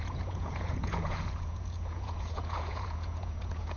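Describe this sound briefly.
Fishing line being reeled in on a baitcasting reel and handled.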